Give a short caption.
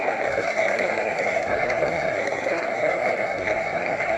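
Steady rushing noise of wind and tyres, heard through a helmet-mounted camera on a road bike while riding.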